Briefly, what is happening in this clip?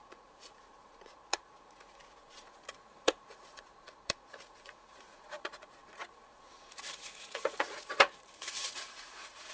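Plastic alarm box housing parts being handled: scattered clicks and knocks of hard plastic covers and a lens being picked up, turned and set down.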